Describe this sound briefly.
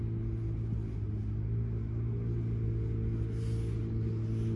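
Steady low drone of a motor vehicle's engine.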